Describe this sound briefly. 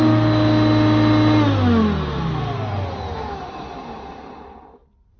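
Hoover Concept One U4219 upright vacuum cleaner's motor running, very noisy.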